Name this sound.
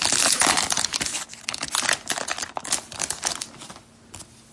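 card pack wrapper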